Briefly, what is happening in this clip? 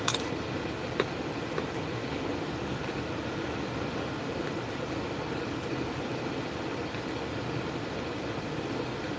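Steady hum of a running car heard inside its cabin.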